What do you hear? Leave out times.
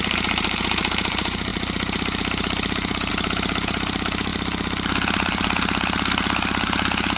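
Single-cylinder paper air engine running with rapid, even exhaust pulses through its homemade paper exhaust.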